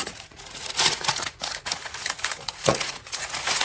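White packing paper crumpling and rustling as it is pulled out of a cardboard box and handled, in irregular bursts. There is one sharp tap about three quarters of the way through.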